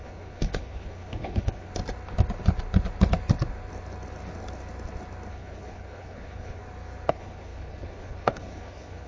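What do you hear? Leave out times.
Scattered sharp clicks and taps over a steady low hum.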